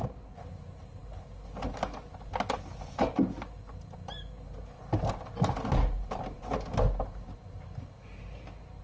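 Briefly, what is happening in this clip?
Irregular knocks, bumps and clatters as a plastic toy camper is handled and shifted by hand.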